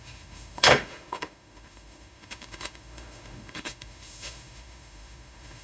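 Hard plastic tubes and elbow end-pieces of a cross-stitch scroll frame being handled and set down on a desk: one sharp plastic click about half a second in, then a few lighter knocks and a soft rustle.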